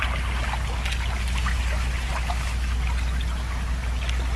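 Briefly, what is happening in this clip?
Ocean waves washing against a rocky shore, the hiss swelling and fading several times, over a steady low rumble.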